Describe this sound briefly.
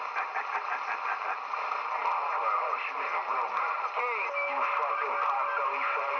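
Several voices talking over one another through a thin, radio-like channel, too jumbled to make out words. Short steady tones at different pitches break in now and then.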